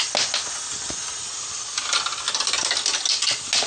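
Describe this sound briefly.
Lego Great Ball Contraption tower module running: small plastic balls and Lego parts clattering and clicking rapidly. The rattling comes in busy spells that die down several times to a quieter ticking.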